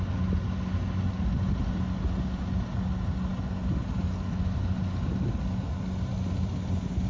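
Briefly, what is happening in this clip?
Rice combine harvester's engine running with a steady, even drone while it cuts the crop.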